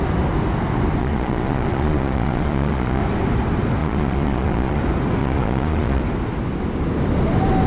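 The Rhine Falls, a large river waterfall, rushing in a steady heavy noise of falling water, which grows louder near the end.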